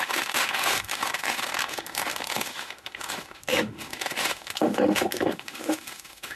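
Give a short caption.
Clear plastic packaging bag crinkling and tearing as it is pulled open and stripped off a small knife by hand.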